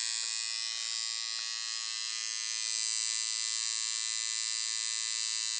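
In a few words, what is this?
tattoo machine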